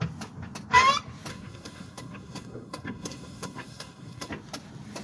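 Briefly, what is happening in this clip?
Irregular clicks and knocks of hand tools on metal while the starter motor is being unbolted.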